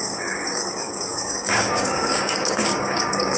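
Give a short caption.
Mutton nalli gravy simmering in a frying pan, a faint steady bubbling hiss, with a few light knocks of a wooden spoon against the pan.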